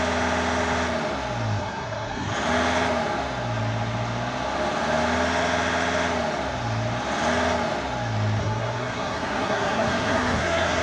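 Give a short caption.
A 2011 VW Amarok's 2.0-litre twin-turbo four-cylinder diesel, parked and held at raised revs of about two to three thousand rpm, the revs dipping and climbing back again several times. Heard from inside the cab.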